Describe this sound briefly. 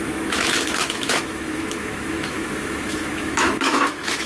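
Plastic packaging crinkling and rustling in irregular bursts as it is handled.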